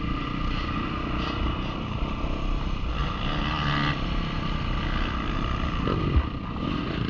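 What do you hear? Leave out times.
Yamaha YZ450F dirt bike's four-stroke single-cylinder engine running at low revs as the bike rolls slowly over dirt, its note rising and falling a little with the throttle.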